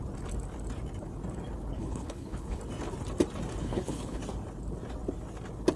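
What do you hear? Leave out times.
Car engine running low and steady, heard from inside the cab while driving slowly over a rutted mud track, with a few sharp knocks and rattles.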